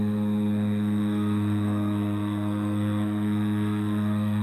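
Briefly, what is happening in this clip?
Electric motor and propeller of a HobbyZone Super Cub RC plane in flight, heard from a camera mounted on the airframe: a loud, steady drone of even pitch.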